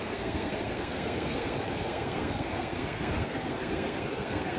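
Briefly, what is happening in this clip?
Surf breaking and washing over a rocky shore, a steady rushing noise, with wind buffeting the microphone.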